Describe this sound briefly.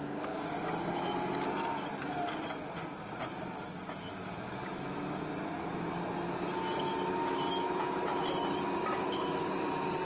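A small engine running at a steady high pitch.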